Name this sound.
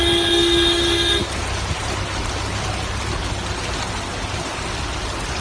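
car horn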